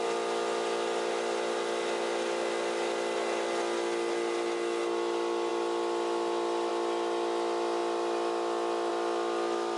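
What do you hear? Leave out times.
Central Pneumatic 8-gallon, 2 HP oil-lubricated electric air compressor starting for the first time after assembly.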